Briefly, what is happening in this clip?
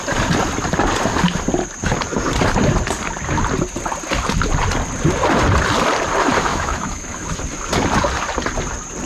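Mountain bike crossing a rocky, shallow creek.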